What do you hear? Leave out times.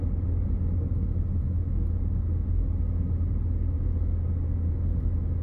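Steady low rumble of a car driving along a road, from its tyres and engine.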